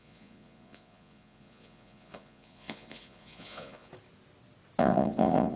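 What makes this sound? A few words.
bamboo tube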